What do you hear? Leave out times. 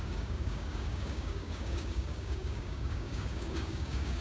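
A freight train's boxcars and tank cars rolling steadily past: a continuous low rumble of steel wheels on rail that keeps an even level throughout.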